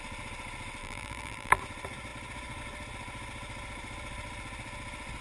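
Dual-sport motorcycle engine idling steadily while stopped, heard through a helmet-mounted camera. A single sharp click about one and a half seconds in.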